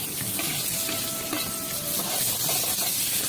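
Chopped onions frying in hot oil in a steel wok over a wood fire, sizzling, the sizzle growing louder about two seconds in. A steel ladle scrapes and clinks against the pan, some knocks leaving a brief metallic ring.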